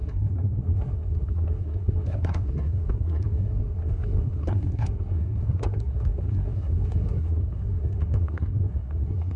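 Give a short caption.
Cabin road noise of a vehicle driving on a wet dirt road: a steady low rumble from the engine and tyres, with scattered small clicks.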